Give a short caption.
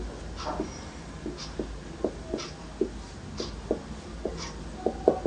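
Dry-erase marker writing on a whiteboard.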